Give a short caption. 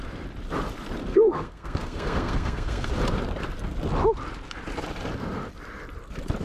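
Electric mountain bike riding down a frozen trail.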